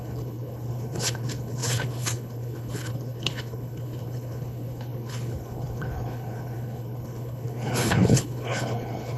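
Canadian polymer $20 banknotes being leafed through by hand, giving a few short, crisp rustles and snaps as notes slide off the stack, over a faint steady low hum.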